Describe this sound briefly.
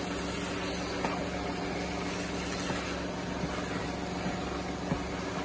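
A steady mechanical hum made of several fixed tones, with a few light knocks of a wooden spoon against a pan as rice is stirred.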